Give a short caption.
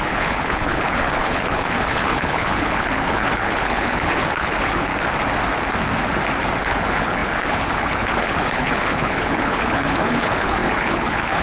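Steady rain ambience.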